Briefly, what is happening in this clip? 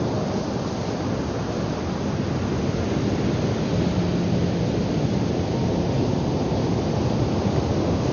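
Ocean surf breaking and washing up a sand beach in a steady, continuous rush.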